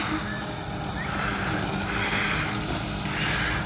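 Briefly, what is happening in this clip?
Luba 1000 four-wheel-drive robotic lawn mower working its way out of a deep lawn rut: a faint low hum with several soft swells of hiss.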